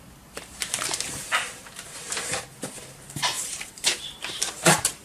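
Plastic packaging bags crinkling and rustling as bagged 3D-printer parts are handled in a cardboard box, in irregular crackles with a few sharper crinkles.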